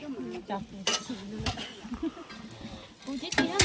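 A few sharp clicks and knocks, the loudest pair near the end, over faint voices in the background.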